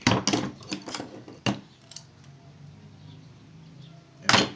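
Metal clinks of a screwdriver working on an air rifle's steel receiver: a quick run of clinks in the first two seconds, then one louder clink near the end.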